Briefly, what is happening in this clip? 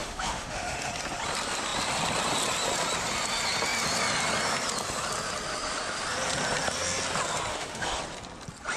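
Traxxas Maxx Slash RC short-course truck's brushless electric motor whining under throttle, with its tyres spinning and spraying dirt as it slides.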